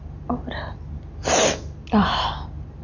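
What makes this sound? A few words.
sneeze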